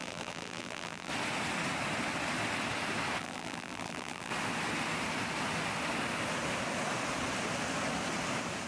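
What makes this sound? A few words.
river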